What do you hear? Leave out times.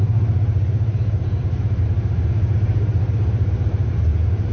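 Mercedes-Benz OF-1721L BlueTec 5 bus's OM-924 LA four-cylinder inline Euro V diesel engine running steadily, with a deep, even low note.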